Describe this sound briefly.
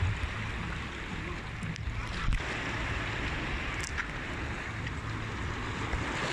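Seawater surging into a narrow gully between rocks and draining back, over a steady wash of surf.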